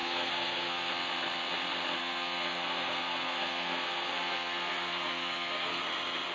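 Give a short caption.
Steady rushing hiss and splash of a 3D-printed venturi aerator's water jet spraying air-laden water across a fish pond's surface, with a steady hum underneath.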